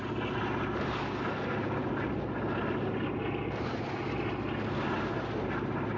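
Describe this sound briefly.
Propeller aircraft's piston engine droning steadily, its tone changing abruptly a few times.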